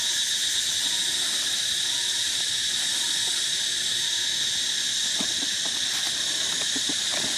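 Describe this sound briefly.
Steady chorus of forest insects: a continuous high-pitched buzzing drone that holds unchanged throughout.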